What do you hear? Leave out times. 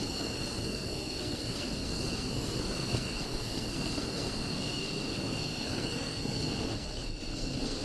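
F-15 fighter's twin jet engines running steadily on the ground: a continuous high turbine whine over a broad rushing noise, holding level throughout.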